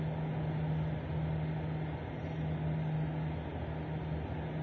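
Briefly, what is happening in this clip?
A steady low mechanical hum with a droning tone that wavers and drops out briefly now and then.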